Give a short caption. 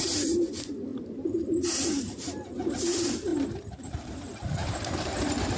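Domestic pigeons cooing over and over, with several short loud flurries of wing-flapping as birds come down onto the loft.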